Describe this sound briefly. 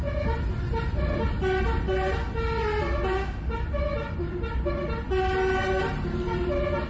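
Basuri telolet bus horn playing a tune as a quick run of short, pitched notes, over the steady low running of the bus engine.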